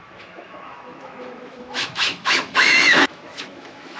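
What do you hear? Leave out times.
A cordless drill driving screws in three runs of short and longer trigger pulls.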